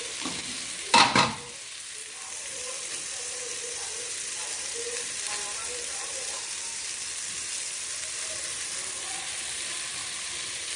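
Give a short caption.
Seasoned chicken pieces with onion, tomato and pepper frying in a pot, with a steady sizzle.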